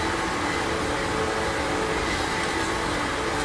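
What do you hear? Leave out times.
Steady mechanical room hum, with a few faint clicks as the plastic model-kit fuselage parts are handled.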